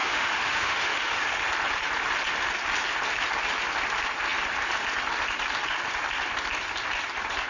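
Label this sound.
audience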